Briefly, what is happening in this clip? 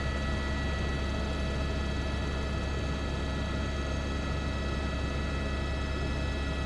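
Helicopter in flight heard from inside the cabin: a steady deep rotor drone with a steady high whine over it, unchanging as the helicopter banks.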